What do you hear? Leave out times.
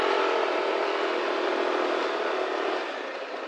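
Yamaha XMAX scooter engine running on the move, with wind rushing past.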